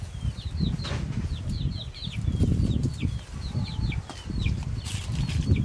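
Chicks peeping: many short, high, downward-sliding peeps, several a second, over a heavy, uneven low rumbling noise.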